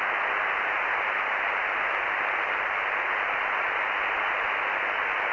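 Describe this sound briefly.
Shortwave radio receiver hiss: a steady band noise through the radio's narrow voice filter, with no station coming through.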